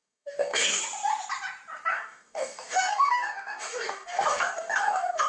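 A young boy and girl laughing hard and giggling. The laughter breaks off suddenly near the end.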